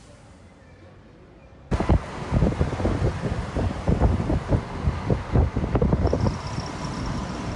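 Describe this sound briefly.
Road traffic on a city street.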